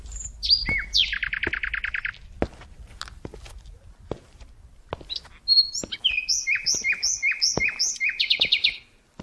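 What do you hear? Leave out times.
Songbird singing.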